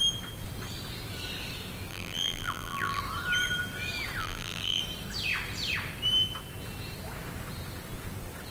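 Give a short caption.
Several birds calling over a steady hiss of rain.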